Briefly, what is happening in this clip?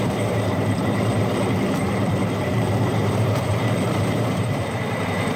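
Rail-mounted golf cart's engine running steadily while its wheels run along the railway track.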